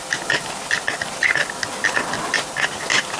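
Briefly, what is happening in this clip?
Piston of a 1998 Honda Civic Type R rear brake caliper being screwed back into its bore with a tool set in the piston face's slots.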